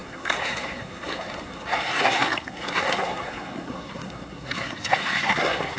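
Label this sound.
water splashing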